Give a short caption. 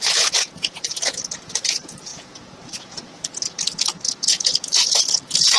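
Foil trading-card pack wrappers being torn open and crinkled: irregular bursts of tearing and rustling.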